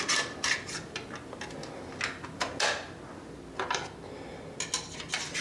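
Metal fire sticks clinking and scraping as they are slid into a folded Firebox stove: a scatter of light clicks and taps, the sharpest about two and a half seconds in.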